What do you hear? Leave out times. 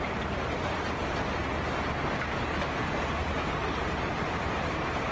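Heavy truck running as it crosses a suspension bridge, with a steady loud rush of river rapids and a low rumble underneath.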